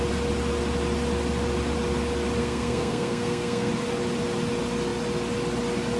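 Steady hum of a small electric motor with a few steady tones; a deeper part of the hum drops away about two and a half seconds in.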